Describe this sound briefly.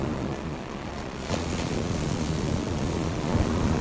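Surf breaking on a sandy beach.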